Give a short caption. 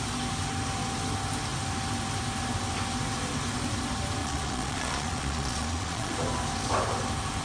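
Steady low roar of a commercial kitchen's wok range and exhaust hood, with a constant faint whine over it. A few faint knocks come through.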